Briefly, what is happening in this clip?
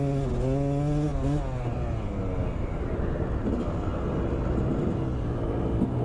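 Four-stroke dirt bike engine heard from on board while riding, revving up through the gears with its pitch climbing and dropping at each shift.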